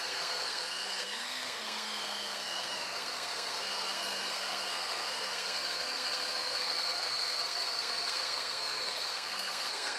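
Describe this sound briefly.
Handheld power drill boring through aluminium tube.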